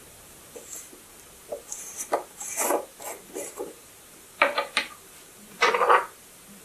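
Black plastic screw cap being twisted off a small glass jar of vanilla bean paste: a run of short rasping scrapes from the threads, then two louder clacks and scrapes near the end as the lid and jar are set on a wooden tabletop.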